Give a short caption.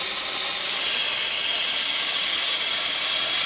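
HANDTEK Cut-40 plasma cutter cutting through a car muffler's thin sheet-steel shell.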